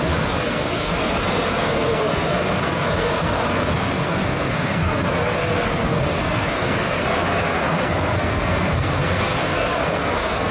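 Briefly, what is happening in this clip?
Twin-engine jet airliner's turbofans running at low power as it taxis at a distance, a steady rushing drone with faint wavering whine.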